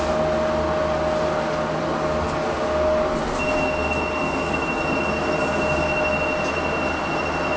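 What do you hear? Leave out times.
Express Lift Co. passenger lift running down, a steady rumble under a steady hum.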